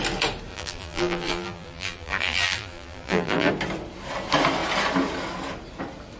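A metal baking tray knocking, clattering and scraping against the rack of a countertop toaster oven as it is slid in with a tray lifter: a series of uneven knocks and short scrapes.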